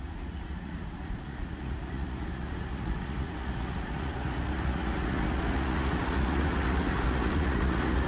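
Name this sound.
diesel locomotive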